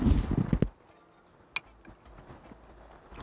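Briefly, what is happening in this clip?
Chewing a mouthful of food close to a clip-on microphone.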